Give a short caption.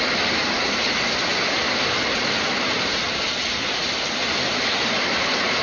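Heavy rain pouring and strong storm wind gusting through trees, a loud, steady rushing noise with wind buffeting the microphone as a flickering low rumble.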